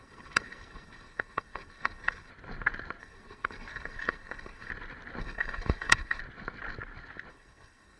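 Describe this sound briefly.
Specialized Enduro Comp mountain bike rattling down a rough dirt singletrack: steady tyre and trail noise with frequent sharp clacks and knocks from the chain and frame over bumps.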